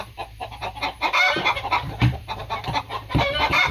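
Chickens calling in a henhouse: a few short calls about one and a half seconds in, and louder ones near the end, with a soft knock a little after two seconds in.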